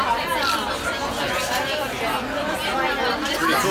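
Babble of many people talking at once in a crowded restaurant dining room, with a nearer voice saying "cool" at the very end.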